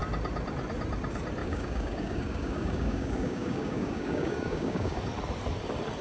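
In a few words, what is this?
vehicle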